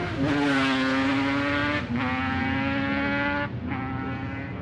Jacksons Ln, Scarborough, UK - barry sheene classic 2009 ... parade laps ...
barry sheene classic 2009 ... parade laps ... one point stereo mic to minidisk ...
23 May 2009, ~11:00